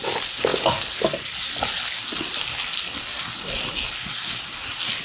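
Onions frying in oil in a pan with a light steady sizzle, stirred with a spatula, which clacks against the pan a few times in the first two seconds.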